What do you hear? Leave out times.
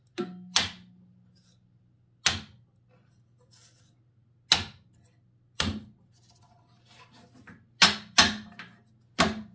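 Small thin wooden panels being set down and stacked on a bandsaw's metal table: about a dozen sharp wooden clacks at irregular intervals, some in quick pairs, over a faint steady low hum.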